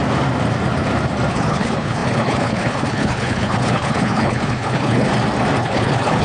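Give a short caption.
Engines of classic parade cars idling and creeping past at walking pace, including a customised 1950s Chevrolet pickup.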